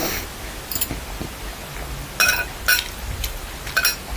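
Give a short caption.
Eating sounds from a homemade pizza meal at close range.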